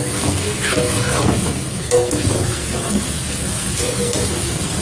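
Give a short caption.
Chicken leg pieces frying in thick masala in a metal kadai, sizzling steadily while they are cooked down (kosha), with a spatula stirring and scraping and now and then knocking sharply against the pan.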